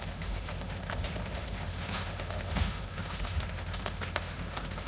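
Thick tomato and vegetable sauce simmering in an open frying pan, its bubbles popping with small soft plops, a couple of them louder about two and three seconds in. The sauce has been reduced uncovered until it is thick enough to coat pasta.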